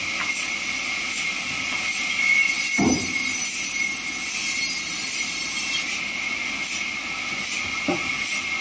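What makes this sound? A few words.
band saw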